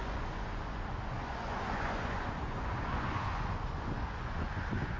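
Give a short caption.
A car driving along a town street: steady road and engine rumble, with wind on the microphone.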